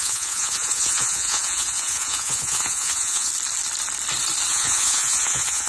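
Pork chops searing in hot oil in a cast-iron skillet: a steady sizzle with scattered crackling pops, swelling a little about four and a half seconds in.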